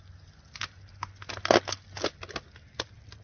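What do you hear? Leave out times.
Plastic water bottle crackling and popping as a serrated folding knife stabs and saws into it.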